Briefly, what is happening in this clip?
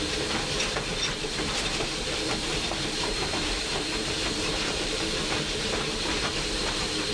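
Running noise in the cab of steam locomotive No. 25 under way: a steady rumble with constant clatter and rattle from the engine and its wheels on the rails.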